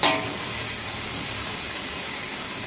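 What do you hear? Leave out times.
Cassava leaves dropped into a hot oiled wok: a sizzle starts suddenly and carries on steadily as they fry. A few sharp knocks of a utensil against the wok come through it, the loudest ones late on.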